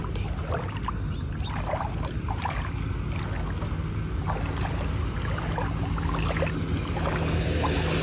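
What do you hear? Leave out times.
Shallow muddy floodwater sloshing and splashing as someone wades through it.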